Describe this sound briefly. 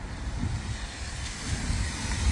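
Street noise on a wet day.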